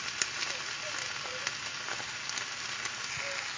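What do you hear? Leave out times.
Tofu cubes, scrambled egg and perilla leaves sizzling steadily in an oiled frying pan, with scattered small pops and crackles.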